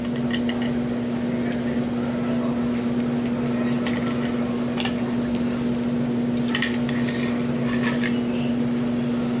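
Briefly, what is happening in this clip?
Knife and fork cutting and scraping on a plate, with scattered light clicks of cutlery, over a steady electrical hum from a kitchen appliance.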